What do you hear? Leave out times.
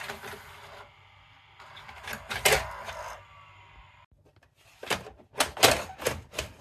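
The tape mechanism of an opened LG EC290W VHS VCR working as a cassette comes out: irregular mechanical clicks and clatter.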